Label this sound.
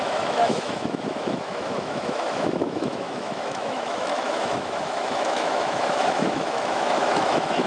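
truck engine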